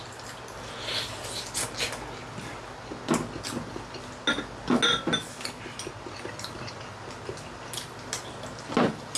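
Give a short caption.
Chopsticks clicking and knocking against ceramic rice bowls and dishes during a meal, in scattered irregular clinks.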